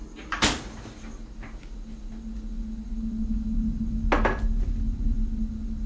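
Two sharp clattering knocks, like dishes or a cupboard, about four seconds apart, with a fainter one between them, over a steady low hum that slowly swells louder.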